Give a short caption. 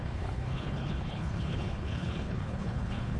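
Motorcycle on the move: steady engine and road rumble.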